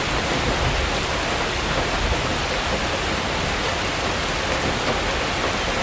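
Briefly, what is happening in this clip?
Heavy rain falling steadily, with water running through a gutter.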